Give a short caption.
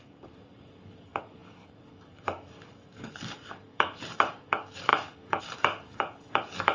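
Kitchen knives chopping boiled potato and green onions on wooden cutting boards.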